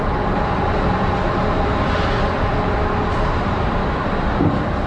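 Steady machinery noise of a ship's engine room: a loud, even rumble with a few faint steady hum tones running through it.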